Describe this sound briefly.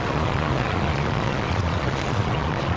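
Shallow river water rushing steadily over a small weir and across a pebble bed, heard close to the water.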